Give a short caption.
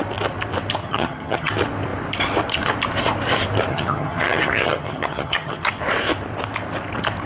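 A person eating raw cucumber: crisp bites and wet, crunchy chewing.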